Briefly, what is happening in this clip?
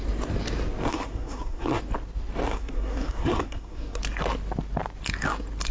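Close-up biting and chewing of powdery shaved ice.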